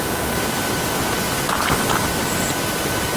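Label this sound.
ambience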